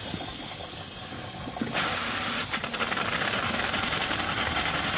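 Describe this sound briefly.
Cotswold Heritage Perseus model steam engine starting on steam.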